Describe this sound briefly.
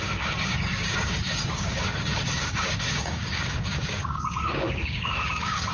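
Chickens clucking in short runs of calls over a steady low rumble.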